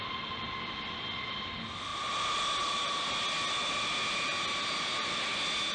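Boeing B-52 bomber's jet engines running as the aircraft taxis: a steady rushing noise with a high whine over it. About two seconds in it grows louder and brighter.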